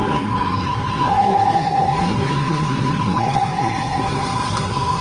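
Railway level-crossing warning alarm sounding, two steady tones alternating about once a second, over the low rumble of the Alsthom diesel locomotive idling at the halt.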